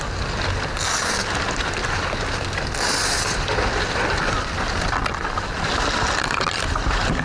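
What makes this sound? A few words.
palm fronds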